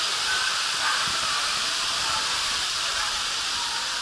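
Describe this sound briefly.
Steady rush of water pouring down in a curtain from an overhead structure into a pool.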